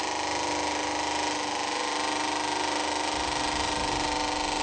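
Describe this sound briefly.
Electric drill spinning a cut-open automotive air conditioner compressor's shaft, swash plate and pistons. Two short spin-ups.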